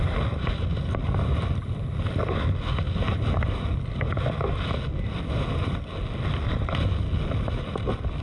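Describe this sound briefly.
Kayak paddle strokes splashing in calm sea water, with a low wind rumble on the microphone.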